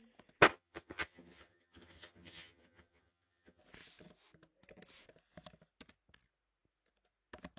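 Computer keyboard typing: irregular key clicks in short runs, with a sharp, much louder click just under a second in. The typing pauses for about a second near the end, then a few more keystrokes.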